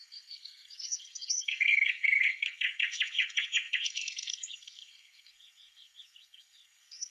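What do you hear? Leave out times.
A bird singing: bursts of rapid, buzzy trills alternate with quick chirps and a few held, steady whistled notes.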